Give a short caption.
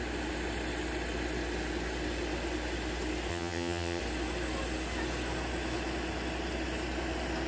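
Bobcat skid-steer loader's engine running steadily while it lifts and tips a bucket of mulch into a small trailer.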